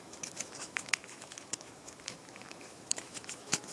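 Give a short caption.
Paper crinkling and crackling in short, irregular bursts as a strip of paper is folded and pressed by hand into an origami ring.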